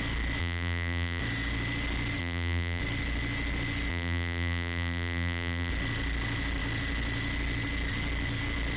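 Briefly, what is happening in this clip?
Radio-controlled model helicopter in flight, heard from a camera mounted on the helicopter itself: a loud, steady high whine from the motor and gears over a low, fluttering rotor beat.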